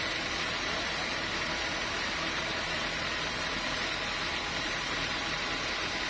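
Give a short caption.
Band sawmill running steadily, its blade and drive whirring as a teak log is sawn.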